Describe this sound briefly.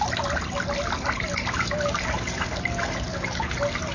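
Water trickling and splashing into a small tub pond from an inflow, with many small plinks and gurgles over a steady wash.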